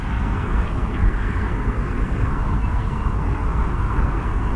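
Steady low outdoor rumble with faint bird chirps during the first second or two.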